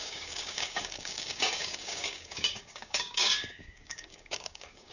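Metal parts of a flat-pack folding workbench kit clinking and knocking together as they are handled, with one louder metallic clank about three and a half seconds in that rings briefly.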